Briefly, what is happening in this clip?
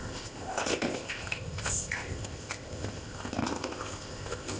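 Cardboard toy box being handled.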